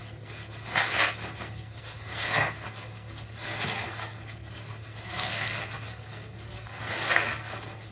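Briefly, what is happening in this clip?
Soap-soaked foam sponges, thick with suds, being squeezed by hand in a sink.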